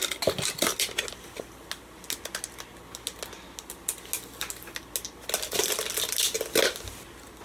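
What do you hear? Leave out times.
Thin plastic drink bottle being cut with a folding buck knife.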